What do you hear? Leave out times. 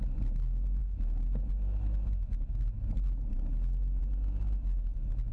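ATV engine running as the quad rides over mud and ruts, heard close up from the machine's own rack, with a constant low rumble and many small knocks and rattles.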